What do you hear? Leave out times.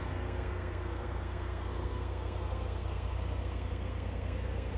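Heavy engine running steadily at a constant speed, a deep even hum.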